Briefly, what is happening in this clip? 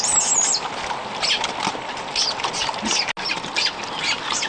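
Two pigs eating fish scraps from a wicker basket.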